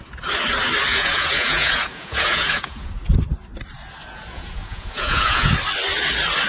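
Hedge trimmer running, its blades cutting through conifer foliage in short stretches. It stops for about two seconds after two and a half seconds in, then runs steadily again.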